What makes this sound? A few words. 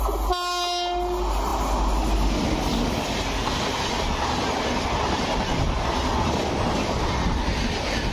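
passenger train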